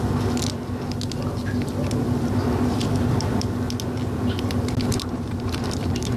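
Small plastic clicks and taps of a plastic action figure being handled while a part that popped off is worked back into its joint, over a steady low hum.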